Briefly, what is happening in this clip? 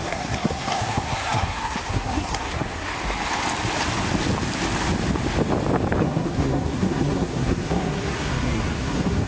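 Five-door Lada Niva's engine running as it drives through a shallow river ford, with water splashing and rushing around the wheels, and wind on the microphone.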